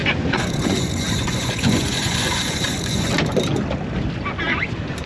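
Wind buffeting the microphone over water and boat noise at sea, with scattered knocks and crackles.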